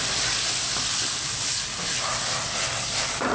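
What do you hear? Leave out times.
Diced vegetables sizzling in hot oil in a frying pan, a steady hiss, with a utensil now and then clicking and scraping against the pan.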